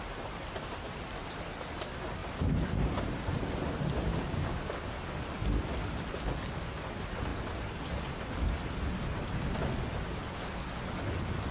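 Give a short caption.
Steady rain falling, with low rumbles swelling up now and then.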